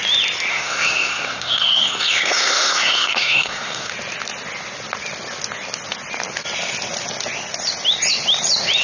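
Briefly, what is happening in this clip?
Outdoor ambience with birds singing.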